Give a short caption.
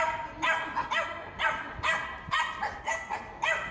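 Small dog yapping excitedly.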